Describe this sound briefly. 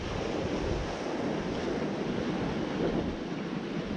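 Ocean surf washing and foaming over shoreline rocks, a steady rushing wash, with wind buffeting the microphone.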